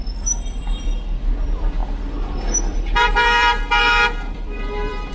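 A vehicle horn honks twice in quick succession, about two and a half seconds in, over street traffic noise.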